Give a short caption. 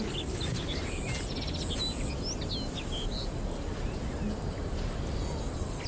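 Open-farmland ambience: small birds chirping in short, scattered calls over a low even hiss, with a thin, steady high-pitched tone behind them.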